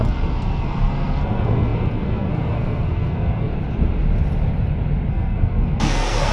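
Passenger train running on the rails: a steady low rumble with no speech. About six seconds in the sound abruptly becomes brighter, with more hiss.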